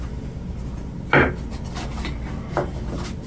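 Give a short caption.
Scattered light taps and knocks with soft rubbing: objects being handled on a table.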